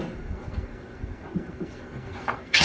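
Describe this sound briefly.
A glass reptile tank and its loose coconut-fibre substrate being worked by hand.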